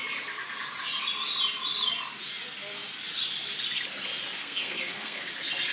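A continuous chorus of small birds chirping and twittering, high-pitched and overlapping.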